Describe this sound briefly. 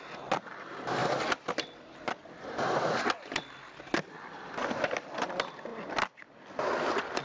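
Skateboard wheels rolling on concrete, broken by many sharp cracks of tail pops and board landings, with trucks grinding along a metal handrail.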